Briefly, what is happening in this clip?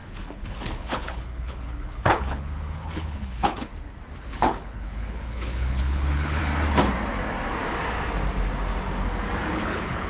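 Several sharp knocks.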